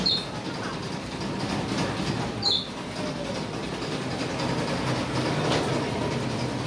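Bakery machinery running with a steady, loud mechanical rumble. Two brief high squeaks come through, one just under half a second in and one about two and a half seconds in.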